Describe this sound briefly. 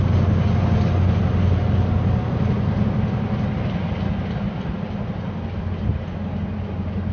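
ScotRail HST (InterCity 125) Class 43 diesel power car and train running away down the line, a steady low diesel drone with the rumble of the coaches that fades as the train pulls away.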